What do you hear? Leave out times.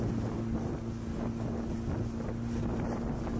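Motorboat engine running steadily with an even low hum, under wind buffeting the microphone and water rushing past the hull.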